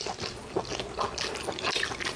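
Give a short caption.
Close-up chewing of braised meat: irregular sharp smacks and clicks of the mouth and teeth working through the food.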